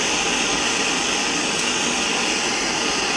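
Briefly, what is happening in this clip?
Propane-butane torch flame running steadily while it heats a die-cast zinc part for brazing with a zinc-aluminium rod.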